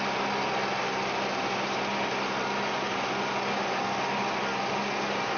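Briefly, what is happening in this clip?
John Deere 3020 tractor engine running steadily under load, pulling a John Deere 336 small square baler whose pickup and baling mechanism clatter along with it.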